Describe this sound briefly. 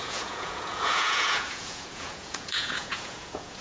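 A long draw through a Digiflavor Pilgrim GTA/RDTA rebuildable vape atomizer.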